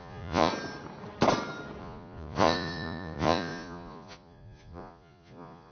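Ruger GP100 revolver in .44 Special fired four times, about one shot a second, each shot followed by the ring of struck steel targets. After the last shot come only a few light clicks.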